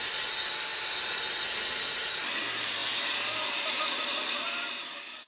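Handheld hair dryer blowing on wet hair: a steady, even rushing hiss that cuts off abruptly shortly before the end.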